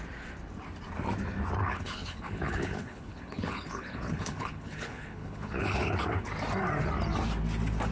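A German Shepherd and a young Akita play-fighting, with growling in irregular bursts that is loudest about five and a half to six and a half seconds in.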